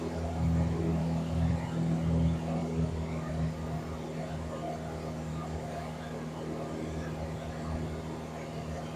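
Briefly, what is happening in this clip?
Piper PA-28-160 Warrior's four-cylinder piston engine and propeller droning steadily in cruise, heard from inside the cabin.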